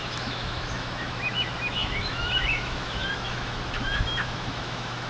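Small birds chirping in the early-morning chorus, many short overlapping calls throughout, over a steady low hum.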